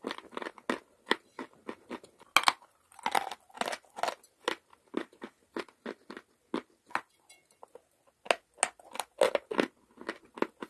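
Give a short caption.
Chalk and clay being bitten and chewed, crisp crunching in clusters of rapid cracks with brief pauses between bites.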